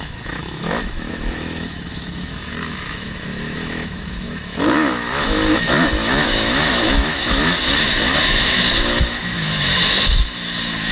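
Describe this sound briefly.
Dirt bike engine ridden hard on a motocross track, the pitch rising and falling with the throttle.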